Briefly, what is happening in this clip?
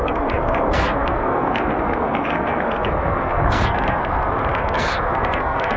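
Heavy rain pouring steadily: a dense hiss with a low rumble underneath, broken by many sharp ticks of drops landing close by.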